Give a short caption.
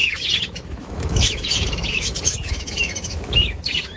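A flock of budgerigars chirping and warbling continuously, with occasional wing flaps and small knocks from a wooden nest box being handled.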